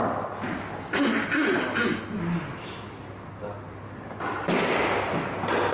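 Squash ball struck by racket and hitting the court walls: two sharp, echoing smacks near the end, after a few softer knocks and some faint voices.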